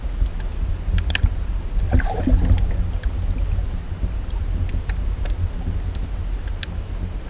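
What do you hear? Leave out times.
Underwater sound picked up by a camera held below the surface: a steady low rumble of water moving against the camera, with scattered sharp clicks and crackles.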